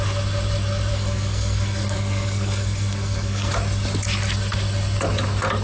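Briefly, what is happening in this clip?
Engine running steadily with a low hum.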